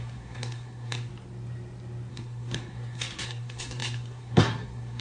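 Trigger spray bottle of sanitizer squirted a few times in short hisses over a small racking cane, then set down on the table with a knock, over a steady low hum.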